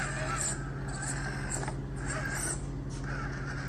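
Traxxas TRX-4M micro crawler's brushed motor and gears whining faintly as it crawls over rocks, the pitch rising and falling with the throttle, with a few light clicks.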